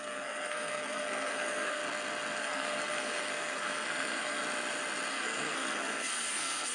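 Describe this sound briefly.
RCA AR-77 tube shortwave receiver's loudspeaker giving out steady static and hiss between stations, with faint whistling tones drifting in and out.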